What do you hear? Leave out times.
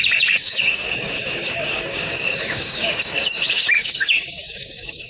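Small songbirds singing: a continuous run of high chirps and fast trills.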